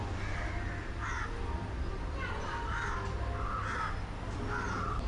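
Crows cawing, about six harsh caws at irregular intervals, over a low steady background rumble.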